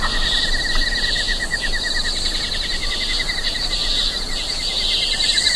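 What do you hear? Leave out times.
Nature ambience: a steady high insect chorus with repeated fast trilling calls, short clear bird whistles and a few quick chirps.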